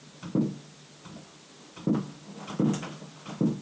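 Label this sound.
knocks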